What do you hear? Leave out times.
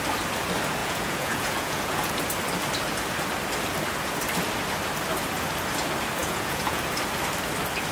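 Steady rain falling on a surface, with scattered sharp drop ticks.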